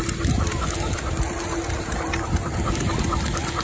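Wind rumbling over the microphone while riding along a road, with a steady hum underneath and a few faint clicks.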